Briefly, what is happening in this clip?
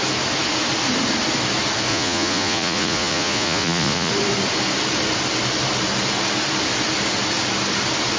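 Steady, even hiss of background rush, brightest toward the top, with a faint low hum beneath it and no break or change.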